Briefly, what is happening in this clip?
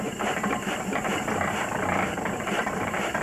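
1874 Lidgerwood single-drum, two-cylinder steam hoist running on steam, a rapid continuous run of exhaust beats with escaping steam.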